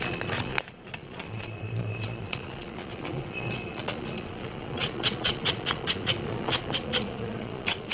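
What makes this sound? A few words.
scraping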